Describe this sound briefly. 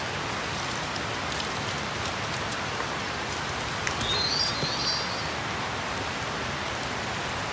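Steady rain falling, with a few light drip-like ticks.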